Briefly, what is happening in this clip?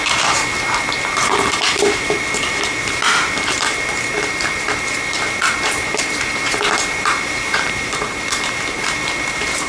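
Two puppies playing on carpet: scattered clicks, scuffles and rustles, with a plastic dog bowl being knocked about and mouthed.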